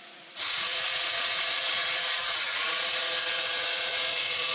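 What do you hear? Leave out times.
Corded jigsaw cutting a curve through a thick pine tabletop.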